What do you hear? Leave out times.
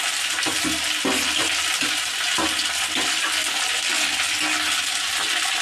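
Chopped okra sizzling in hot oil in a kadhai.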